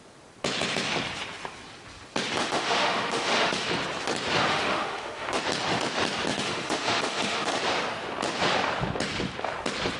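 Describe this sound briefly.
Comet Extasy (Red Goose) 25 mm, 30-shot firework battery firing.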